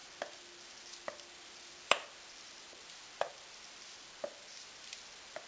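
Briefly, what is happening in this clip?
Spatula tapping against a glass bowl and a metal cake tin while thick semolina batter is scraped out and spread.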